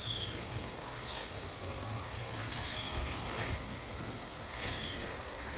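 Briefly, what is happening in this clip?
Forest ambience: a steady, high-pitched chorus of insects.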